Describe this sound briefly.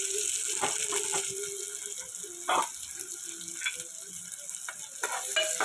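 Sliced onions sizzling in hot oil in a metal pot, still pale and early in frying toward light golden brown.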